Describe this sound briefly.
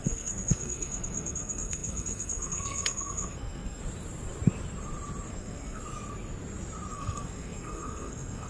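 Forest insects trilling in the canopy.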